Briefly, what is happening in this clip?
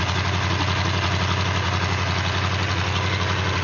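Chevrolet 350 small-block V8 in a 1982 Chevy half-ton pickup, running on its first start after being got going again.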